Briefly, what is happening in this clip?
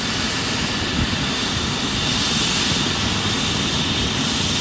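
Airbus EC135 twin-turbine helicopter running on the ground with its main rotor turning: a steady engine and rotor noise with a faint high whine over it.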